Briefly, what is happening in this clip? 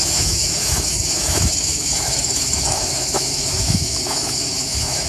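Insects chirring steadily in summer grass, a dense high-pitched chorus that does not pause. Under it is an irregular low rumble.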